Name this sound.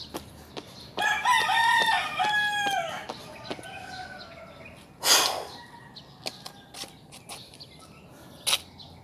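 rooster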